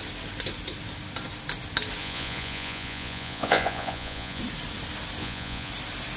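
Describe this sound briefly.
Oil sizzling in a wok as minced aromatics are stir-fried.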